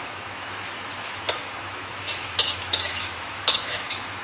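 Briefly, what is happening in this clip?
Metal spatula stirring sliced vegetables in a large iron wok, scraping and clinking against the metal with irregular sharp clicks, over a steady low hiss.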